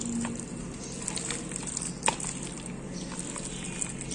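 Hands rubbing spice paste into raw chicken pieces in a plastic bowl: soft wet squishing with scattered light clicks, one sharper click about halfway, over a faint steady hum.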